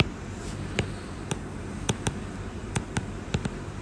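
Stylus tapping on a tablet screen while dots and strokes are drawn: about ten light, sharp clicks at irregular intervals, some in quick pairs, over a faint steady hiss.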